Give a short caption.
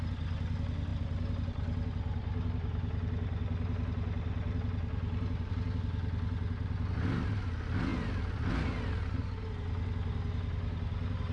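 Indian Scout Bobber's liquid-cooled V-twin idling steadily.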